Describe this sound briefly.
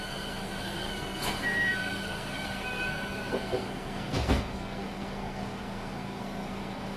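JR West 221-series electric train standing at a platform, its equipment giving a steady hum with a few steady high tones.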